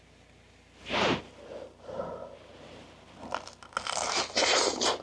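Crisp crust of a toasted pressed sandwich crunching and tearing as it is pulled apart: a short crackle about a second in, then dense crackling from about three and a half seconds in.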